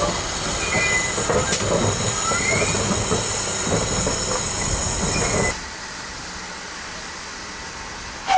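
GWR steam locomotive and tender rolling slowly over the rails, its wheels giving repeated short rising squeals about once a second, with a few rail clicks. The sound cuts off abruptly about five seconds in to a quieter background, and a brief loud tone sounds near the end.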